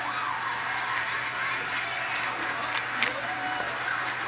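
Lop-eared rabbit biting and chewing a raw carrot: irregular crisp crunches, sometimes two in quick succession.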